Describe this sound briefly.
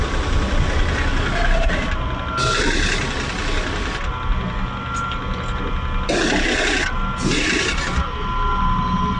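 Pressure washer spraying water in repeated hissing bursts.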